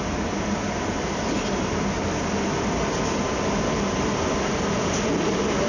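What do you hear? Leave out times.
ET22 electric locomotive running slowly past at close range.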